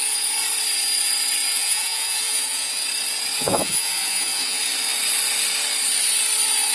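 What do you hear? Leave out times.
Small 450-size electric RC helicopter (Belt CPX, T-Rex 450 mod) hovering: a steady high motor-and-rotor whine whose pitch wavers slightly as the throttle and collective are worked.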